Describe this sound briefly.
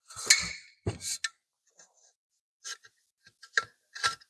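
Scattered light clicks and small metallic clinks.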